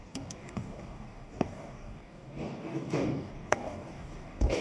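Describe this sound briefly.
A steel spoon clinking against a stainless-steel bowl and stirring cold water as lumps of homemade butter are washed: several sharp clinks.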